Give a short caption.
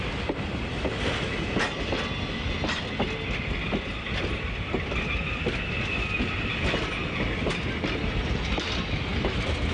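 Vintage steel passenger coaches rolling past close by: a steady rumble with the wheels clicking over rail joints.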